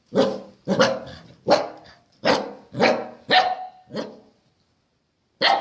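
A puppy barking: seven short, sharp barks about half a second apart, then a pause and one more bark near the end.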